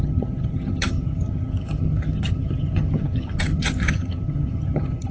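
Close-up mouth sounds of someone eating noodles: faint chewing with a handful of short, wet smacks and clicks spread irregularly.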